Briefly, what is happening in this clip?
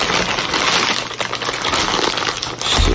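Plastic marshmallow bag crinkling and crackling as it is pulled open and handled.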